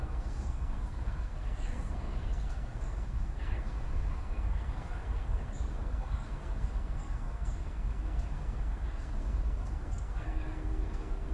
Berlin Bürknerstr., backyard window - guitar player
guitar player practising in the neighbourhood
(PMC D50, Primo DIY)